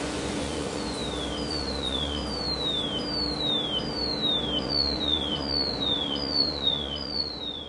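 Underwater speaker in a water tank playing a test signal of repeated falling chirps, about one every three-quarters of a second, growing louder as the air-bubble curtain that was damping it clears. The hiss of the bubbles cuts off near the start, a steady low hum runs beneath, and everything stops abruptly shortly before the end.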